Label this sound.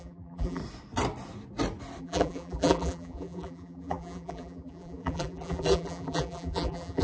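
cardboard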